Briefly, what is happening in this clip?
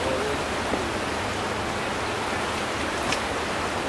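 Fast-flowing river rushing over shallow rapids, a steady, even rush of water.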